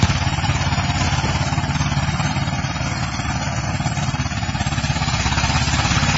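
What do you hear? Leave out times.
Small engine of a rice threshing machine running steadily.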